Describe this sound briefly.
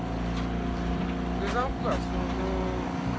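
A small boat's motor running at a steady, even pitch, with a few short bits of voice over it.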